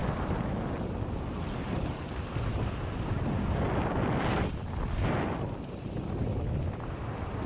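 Wind noise on the camera microphone of a mountain bike descending fast, mixed with the tyres rolling over a dirt trail. There is a louder surge about halfway through.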